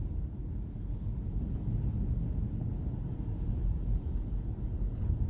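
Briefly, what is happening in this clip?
Steady low rumble of a car's engine and tyres heard from inside the cabin while driving on wet pavement, with a few brief hisses scattered through.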